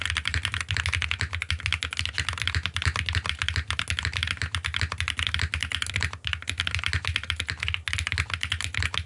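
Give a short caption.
Continuous typing on a mechanical keyboard fitted with stock BSUN RAW linear switches (long-pole, polycarbonate top housing, nylon bottom housing, UHMWPE stem, 60 g spring).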